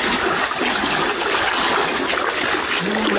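Shallow river water trickling with small splashes and ticks, over a steady high-pitched drone of night insects.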